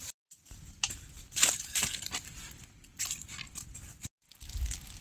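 Dry leaves crunching and rustling in short, irregular bursts. A low rumble comes in near the end.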